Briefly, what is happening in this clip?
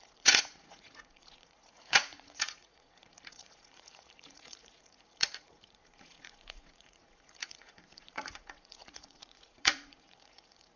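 Yellow slime squeezed and kneaded by hand.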